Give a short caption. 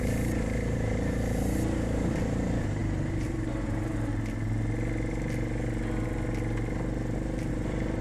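ATV engine running at a steady pace while riding over a rough dirt trail, with frequent light clicks and rattles from the machine.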